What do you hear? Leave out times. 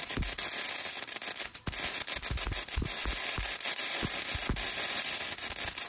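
Wire-feed arc welder laying a bead on a steel truck bumper.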